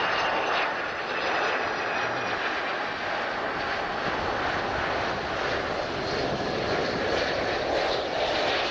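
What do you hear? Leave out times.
Jet noise from a Kawasaki C-2 transport's two General Electric CF6 turbofans: a steady rush.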